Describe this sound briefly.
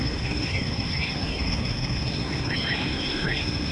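Steady high-pitched insect drone with many birds chirping and whistling over it.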